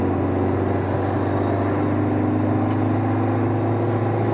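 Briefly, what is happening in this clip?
Car engine and road noise heard from inside the cabin while driving.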